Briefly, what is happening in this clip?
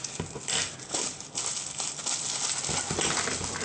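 Plastic bubble wrap crinkling and crackling as a small wrapped diecast model car is handled and unwrapped by hand.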